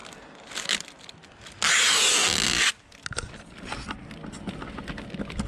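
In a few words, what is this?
power sander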